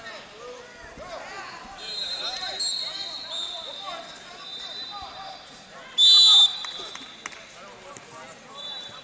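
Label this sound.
whistle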